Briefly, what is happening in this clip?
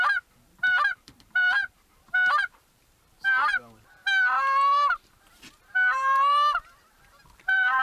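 Goose honks repeated one after another.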